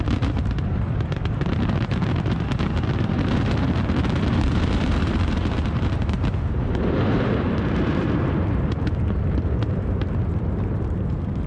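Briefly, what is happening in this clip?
Dense fireworks barrage: aerial shells bursting in quick succession, their booms merging into a continuous rumble with sharp cracks throughout.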